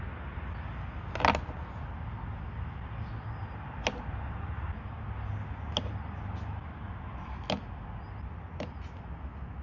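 Plastic interlocking building blocks clicking and knocking as they are set onto a stack, about six sharp clicks spread out, the loudest about a second in, over a steady low background rumble.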